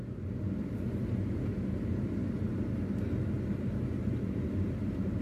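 Car driving slowly along a dirt forest road with its windows open, heard from inside the cabin: a steady low rumble of engine and tyres.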